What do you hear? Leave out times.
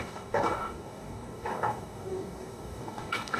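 A spatula clinking and scraping against a glass bowl and a frying pan as sliced carrots are scooped into the pan: a handful of short, sharp clinks at irregular intervals.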